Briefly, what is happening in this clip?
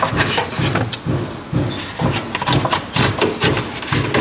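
Plastic radiator fan shroud being handled and seated against the radiator: irregular clicks, knocks and rubbing of hard plastic on plastic and metal.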